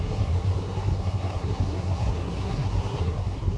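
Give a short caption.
Car driving on a gravel road in heavy rain, heard from inside the cabin: a steady low rumble of engine and tyres under the even hiss of rain falling on the roof and windshield.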